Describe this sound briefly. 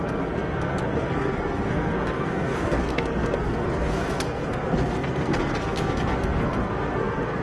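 Steady engine and tyre noise inside the cabin of a moving car.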